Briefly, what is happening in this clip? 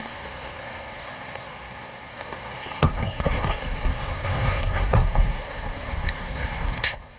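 Steady rain falling on the forest and tarp.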